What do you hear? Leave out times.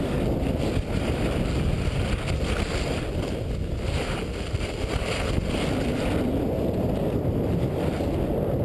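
Wind rushing over the microphone of a camera moving downhill, with the hiss of sliding on packed snow.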